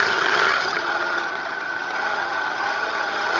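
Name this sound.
race car engine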